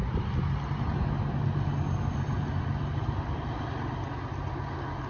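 Aerial ladder fire truck's diesel engine running steadily as the truck rolls slowly out of the station bay, a low hum that fades slightly toward the end.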